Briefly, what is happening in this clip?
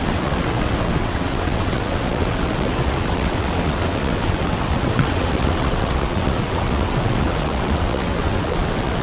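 Waterfall plunging into a pool and a shallow river running in rapids over boulders: a loud, steady rush of water that does not change.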